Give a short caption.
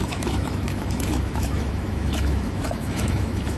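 A dog crunching and chewing a crisp snack chip taken from a person's fingers: irregular crisp crunches over a steady low hum.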